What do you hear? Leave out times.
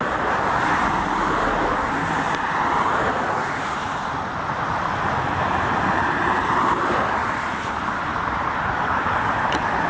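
Steady distant roar of a Southwest Boeing 737's jet engines as the airliner lands and rolls out along the runway, mixed with road traffic noise.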